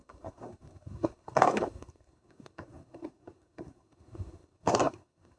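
Hand tools being handled on pavement: scattered light clicks and knocks, with two louder brief scraping knocks, about one and a half seconds in and near the end.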